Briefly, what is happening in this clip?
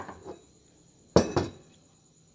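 Screwdriver, small screws and parts clicking and clinking against an aluminium heatsink and circuit board as power transistors are screwed down, in scattered taps.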